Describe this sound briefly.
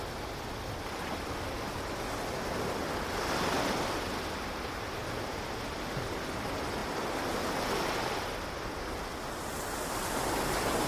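Ocean surf.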